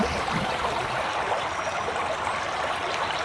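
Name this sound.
stream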